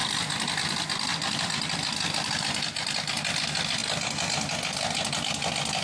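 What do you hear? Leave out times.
Ford 8BA flathead V8 in a 1929 De Soto race car idling steadily through its open exhaust.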